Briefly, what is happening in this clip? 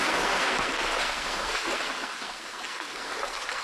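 Sea waves washing onto a sandy beach, swelling and easing.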